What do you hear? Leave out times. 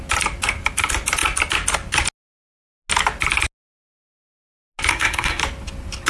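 Computer keyboard typing: rapid key clicks in three runs, a long one, a short one and another long one, separated by dead silence.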